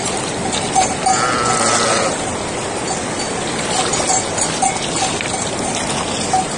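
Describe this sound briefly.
A flock of sheep and goats.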